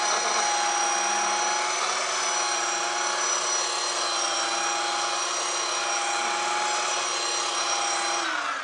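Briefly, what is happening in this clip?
A handheld electric power tool, most likely a sander, is working the rough black walnut mantel board.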